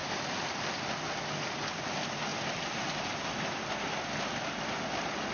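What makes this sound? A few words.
steam engine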